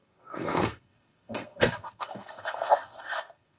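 Plastic protective film crinkling and rustling as a small handheld oscilloscope is lifted out of its foam-lined box, with a sharp click about one and a half seconds in. A short rush of noise comes just before, about half a second in.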